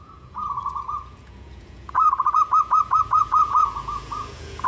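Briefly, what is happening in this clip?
Zebra dove cooing.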